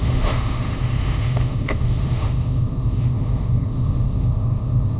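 Steady high-pitched chorus of insects over a steady low rumble, with a single sharp click about two seconds in.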